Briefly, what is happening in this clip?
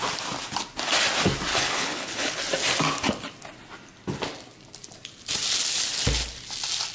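Cardboard shipping box being opened by hand: a knife slitting the packing tape.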